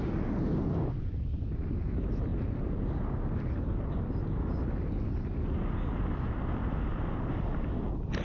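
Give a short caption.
Wind from the flight's airspeed buffeting an action camera's microphone, a loud, steady rumble that eases briefly a couple of times.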